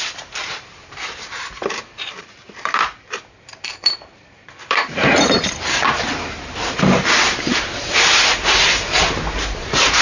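Shards of a broken china bowl being gathered up: scattered light clinks of pieces against each other and the floor, the sharpest about two and a half seconds in. From about halfway, a few louder knocks of handling come over a faint room hum.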